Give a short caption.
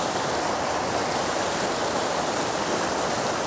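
Fast mountain stream rushing and splashing over rocks and boulders, a steady, unbroken rush of water.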